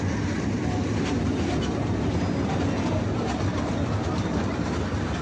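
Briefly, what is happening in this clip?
Steady low rumble of machinery under the general murmur of a dense crowd at an outdoor fair.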